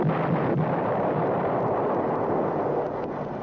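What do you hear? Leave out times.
Artillery fire.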